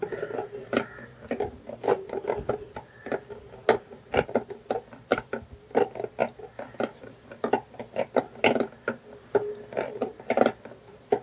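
Wooden hand churner (ravi) twirled in thick curd in a plastic bowl: a faint, uneven run of short wet clicks and slaps, a few a second, as the star-shaped head beats the curd smooth.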